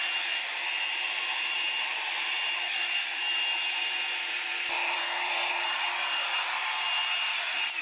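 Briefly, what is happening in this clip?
A small handheld hair dryer, started on its low setting, runs with a steady whine and rush of air.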